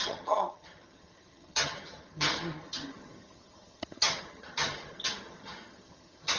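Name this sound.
parrot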